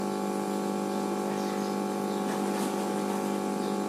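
Steady electrical hum made of several unchanging tones, with faint short high sounds now and then; it cuts out completely for a moment near the end.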